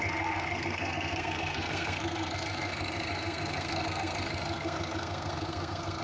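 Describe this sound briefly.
JCB backhoe loader's diesel engine running steadily with an even low pulse.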